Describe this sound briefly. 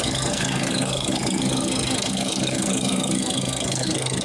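Honda HT-R3009 riding mower's engine running steadily while cutting grass.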